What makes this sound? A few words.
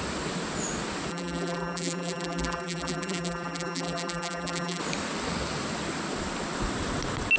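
river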